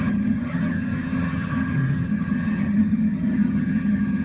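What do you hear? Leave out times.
Motorcycle engine heard from on the bike, pulling through the gears.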